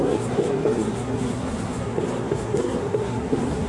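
Marker pen writing on a whiteboard: short, irregular squeaks and taps as a word is written, over a steady low background hum.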